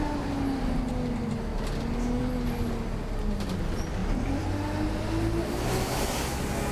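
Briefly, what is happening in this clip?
Optare Cadet single-deck bus heard from a passenger seat while it is on the move: steady engine drone and road rumble.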